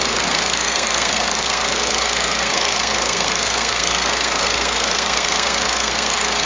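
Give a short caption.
A 16mm film projector running: a steady mechanical whir that does not change.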